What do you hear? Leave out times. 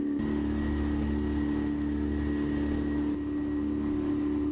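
Small boat's outboard motor running steadily under way.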